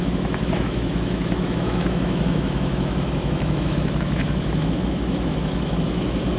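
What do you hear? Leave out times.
Mercedes G-Class V8 engine running steadily at low revs as the truck crawls along a rough track, with a few faint clicks from the tyres over leaves and stones.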